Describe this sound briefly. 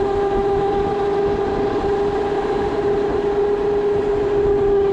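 Electric go-kart motor, heard from the driver's seat: a low rumble while the kart waits.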